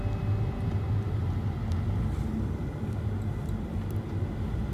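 Steady low road rumble of a car driving on a freeway, heard from inside the cabin.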